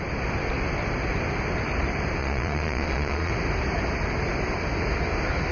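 A waterfall rushing steadily.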